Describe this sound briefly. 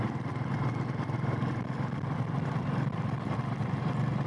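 Royal Enfield Thunderbird 350's single-cylinder engine running steadily as the motorcycle is ridden over a rough dirt track.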